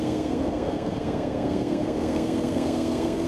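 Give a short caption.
Honda TRX700XX sport quad's single-cylinder engine, geared with a 16-tooth front sprocket, running hard under acceleration.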